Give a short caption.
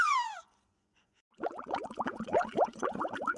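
A baby's voice.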